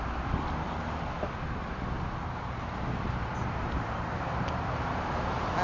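Steady road traffic noise: cars driving past on a busy multi-lane road, an even rumble and tyre hiss without distinct events.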